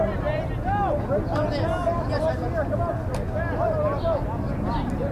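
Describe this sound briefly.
Overlapping distant voices of players and spectators talking and calling out across an open field, over a steady low outdoor background.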